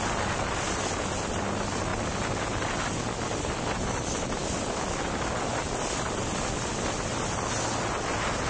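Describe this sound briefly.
Strong wind buffeting the microphone over rushing water and spray from a boat under way, with a steady low engine hum underneath.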